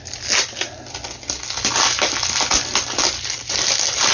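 Plastic wrapping on a pack of BCW toploader card holders crinkling and tearing as it is opened: a run of irregular crackles and rustles.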